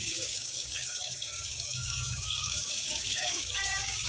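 Steady hiss of a pot of pigeon-pea curry cooking over a lit gas burner. Faint voices come in near the end.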